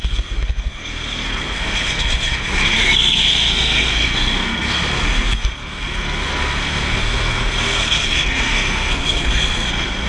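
Onboard sound of an indoor go-kart being driven hard around corners: the kart's motor and rumbling chassis run continuously, with a high squeal coming and going through the turns. The sound dips briefly just after the start and again about five and a half seconds in.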